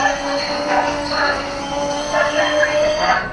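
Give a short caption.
Amtrak Amfleet passenger cars rolling past and slowing to a stop, their wheels and brakes squealing in several high, wavering tones.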